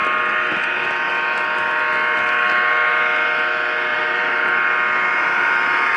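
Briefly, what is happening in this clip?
Multi-note diesel air horn sounded by an O scale three-rail model locomotive's onboard sound system.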